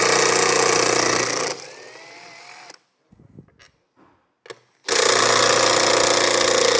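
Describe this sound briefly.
Cordless impact tool with a 13 mm socket hammering out the bolts that hold a factory roof rail, in two loud bursts.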